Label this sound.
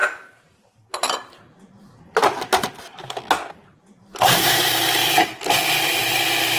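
food processor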